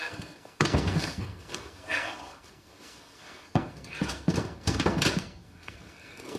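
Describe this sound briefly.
Steel tire irons prying and scraping as a garden tractor tire's bead is levered onto its wheel rim by hand, with irregular metal clanks and knocks, some briefly ringing.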